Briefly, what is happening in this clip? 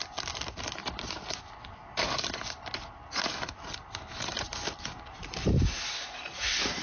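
Trading cards being handled and set onto small display stands: scattered crisp clicks, taps and rustles of card and plastic.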